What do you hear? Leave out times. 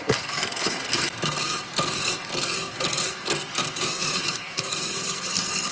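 A motor-driven power tool working wood.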